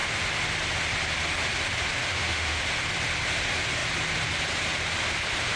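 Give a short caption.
A rain shower falling steadily on leafy trees and lawn, an even, unbroken hiss.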